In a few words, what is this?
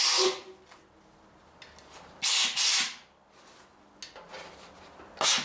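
air blow gun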